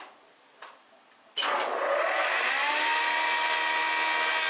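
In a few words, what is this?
surface planer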